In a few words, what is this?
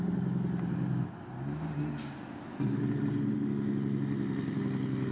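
truck engine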